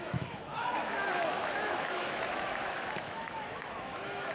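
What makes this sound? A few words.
stadium crowd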